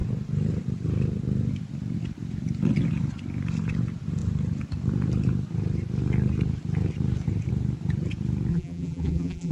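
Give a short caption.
Mother cat purring steadily close up while nursing her kittens: a continuous low rumble.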